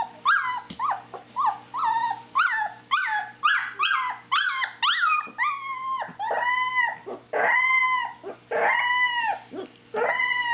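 Husky puppy crying: a quick run of short, high, falling whimpers and yips, drawing out about halfway through into longer rising-and-falling puppy howls.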